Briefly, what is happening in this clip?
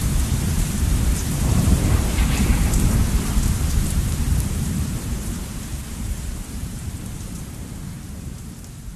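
Steady rain with several rolls of thunder.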